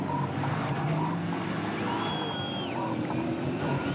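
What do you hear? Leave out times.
Engines of several off-road trial 4x4 buggies revving hard and rising and falling in pitch as they accelerate away over loose dirt.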